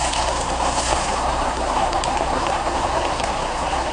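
Chicken deep-frying in hot oil in a cast-iron Dutch oven, a steady faint sizzle with small scattered pops.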